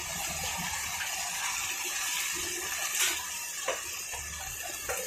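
Thick curry gravy simmering in an open pan: a faint steady hiss with three soft pops, the loudest about three seconds in.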